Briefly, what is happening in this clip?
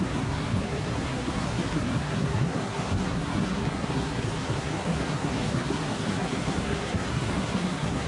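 The Chili river in flood, its muddy water rushing in large rapids: a steady noise of turbulent water.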